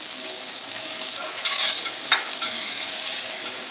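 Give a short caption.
Food sizzling on a teppanyaki iron griddle, a steady hiss, with scattered sharp clicks and taps on the hot plate.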